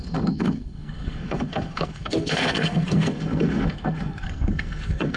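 A run of short knocks and clatter, with a louder clatter about two and a half seconds in.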